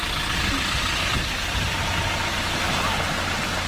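Land Rover Discovery engine running steadily at low speed as the SUV drives through a muddy pool of water.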